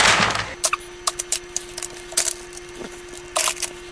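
A wire whisk swishing through brownie batter in a stainless steel bowl. Then, about half a second in, a faint steady hum with scattered sharp clicks and taps as the batter is scraped out of the metal bowl with a silicone spatula onto parchment paper.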